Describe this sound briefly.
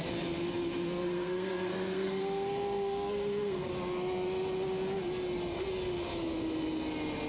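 Kawasaki Ninja ZX-10R superbike's inline-four engine under hard acceleration, heard from the rider's helmet with wind rush.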